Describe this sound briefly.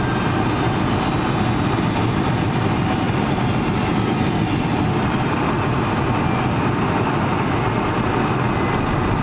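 Cabin noise inside a Boeing 747 landing: a steady engine and airflow rumble through the last of the final approach, touchdown and the rollout on a wet runway, with reverse thrust on the rollout.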